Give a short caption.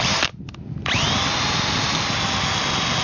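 Cordless drill with a tiny bit drilling out the hole in a carburetor's throttle lever, enlarging it so the throttle cable sits down flat.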